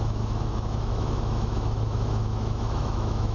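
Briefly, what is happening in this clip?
A 2000 Sea Ray 340 cruiser under way, its engines giving a steady, unbroken low drone with a rushing noise of water and wind over it, heard from inside the boat's canvas-enclosed cockpit.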